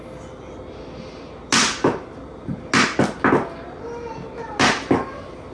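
Plastic squeeze bottle of thick honey being squeezed hard, giving sharp pops and crackles in three quick groups, seven in all, as the honey is slow to come out.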